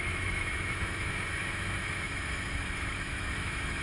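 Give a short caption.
A Honda scooter's small single-cylinder engine running steadily at cruising speed, mixed with road and wind noise as it rides along.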